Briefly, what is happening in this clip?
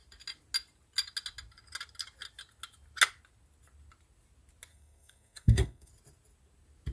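Small metal clicks and clinks of a Penn Senator II conventional reel being put back together, its spool, frame and side plate fitted and seated by hand.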